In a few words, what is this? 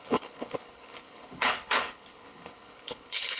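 spoon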